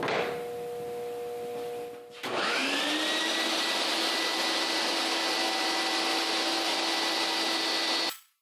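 Benchtop table saw motor switched on about two seconds in, whining up to speed and then running freely at a steady pitch; the sound stops suddenly near the end. Before it there is a faint steady hum and a single knock.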